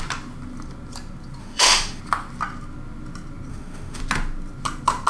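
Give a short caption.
Scattered clicks, taps and rustles of trading-card product being unpacked and handled, with hard plastic card cases being set down.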